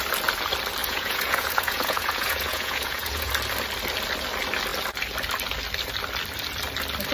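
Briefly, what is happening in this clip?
Whole fish deep-frying in hot oil in a steel wok, the oil bubbling and crackling steadily.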